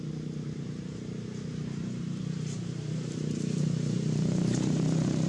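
An engine running with a steady hum that grows louder about halfway through.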